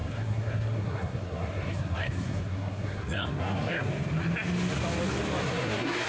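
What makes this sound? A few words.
car engine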